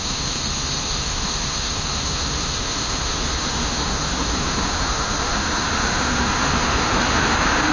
三灣南庄道路2號, Miaoli County - Insects
In the parking lot, Insects, Binaural recordings, Sony PCM D100+ Soundman OKM II